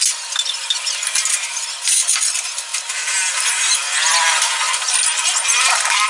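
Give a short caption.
Watery concrete mix poured from a small can into a rebar-filled wooden form.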